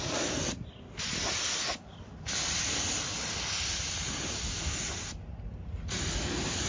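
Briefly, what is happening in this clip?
Gravity-feed compressed-air paint spray gun spraying single-stage paint.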